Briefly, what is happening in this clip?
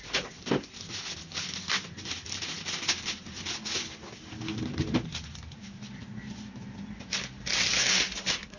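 Unpacking a laptop by hand: a cardboard box being handled and a plastic protective sleeve crinkling and tearing as it is pulled off, with a few sharp knocks and clicks along the way.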